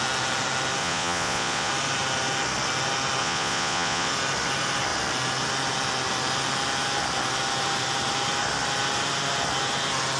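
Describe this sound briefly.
Two-stroke chainsaw running at high revs under load, ripping lengthwise through a mahogany log.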